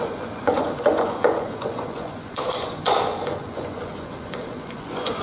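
Light metallic clicks of a hex key seating and turning in the clamp screw of a handlebar phone mount as it is tightened: a few soft ticks early, then three sharper clicks around the middle.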